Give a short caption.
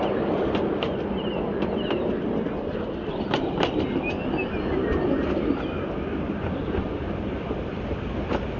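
Miniature railway carriages rolling past on 12-inch gauge track, with sharp clicks over the rail joints.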